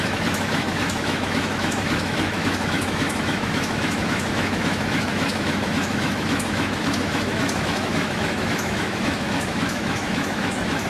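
Web stacker running at speed, its belts and rollers feeding printed sheets: a steady mechanical clatter over a low motor hum, with a dense patter of light ticks.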